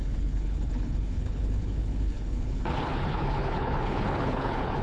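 Ural-4320 military truck driving over rough ground: a steady, heavy low rumble of engine and running gear. About three seconds in, the sound cuts abruptly to a louder, brighter rush of wind and road noise with a steady high hum.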